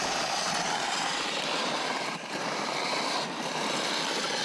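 Overheated Suzuki RMX450Z's cooling system boiling, a steady hiss with bubbling as hot steam and coolant vent from the overflow reservoir: the engine is overheating from a slow hill climb with no airflow on a hot day.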